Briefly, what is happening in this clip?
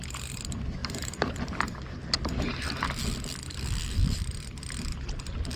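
Daiwa Fuego 3000 LT spinning reel being wound under load while a fish is played on a bent rod, with scattered short clicks over water noise.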